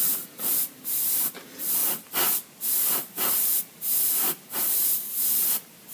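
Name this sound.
airbrush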